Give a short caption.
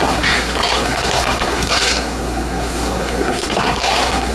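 Plastic bag of shredded cheddar crinkling as the cheese is shaken out into clear plastic cups. It comes in three bouts.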